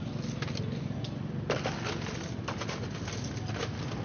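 Metal cooking utensil clanking against a pan of shellfish with irregular sharp knocks, the loudest a little under two seconds in, over a steady low rumble.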